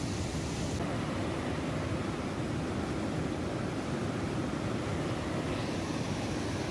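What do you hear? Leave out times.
Turbulent mountain river rapids rushing over boulders close by: a loud, steady noise of white water.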